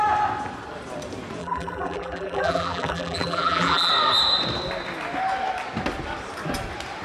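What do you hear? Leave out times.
A futsal ball being kicked and bouncing on the wooden floor of a sports hall, with short knocks among shouts and calls from players and spectators.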